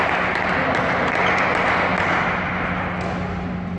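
Badminton rally: sharp clicks of rackets hitting the shuttlecock, over a hiss like scattered applause that dies down over a few seconds and a steady low hum.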